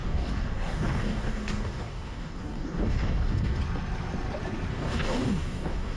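Steady low rumble of wind and water on a small boat at sea, with a few light clicks and knocks.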